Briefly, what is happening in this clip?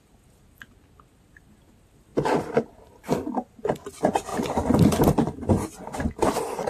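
Reese's gift-pack packaging being handled and torn open.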